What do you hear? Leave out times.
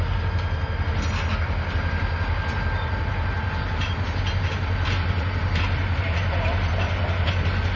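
Norfolk Southern diesel-electric locomotives rolling slowly during yard switching.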